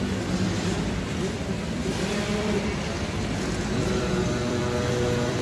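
Engines of two youth racing ATVs running and revving, their pitch rising and falling as the riders work the throttle.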